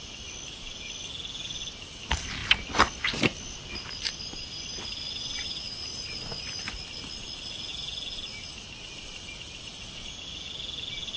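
Night rainforest insects calling in steady, rapidly repeated chirps, with a high insect hiss that grows louder about five and a half seconds in and cuts off shortly before the end. A few sharp clicks come about two and a half seconds in.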